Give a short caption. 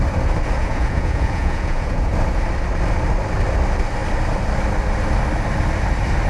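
Kawasaki ZX-10R inline-four sport bike engine running at riding speed under a steady, loud rush of wind noise on the microphone.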